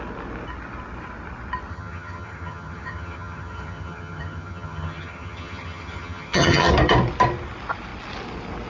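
A metal spoon clinking and scraping against cookware as scrambled eggs are pushed out of one pan into another: a quick cluster of sharp, slightly ringing clinks about six and a half seconds in, then one more knock; before that only a faint steady background.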